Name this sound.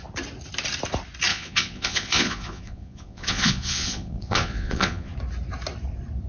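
paper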